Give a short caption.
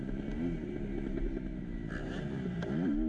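Kawasaki KX250F four-stroke motocross bike heard onboard, its engine revving up and down repeatedly through the gears, with the engines of other motocross bikes close by rising and falling over it.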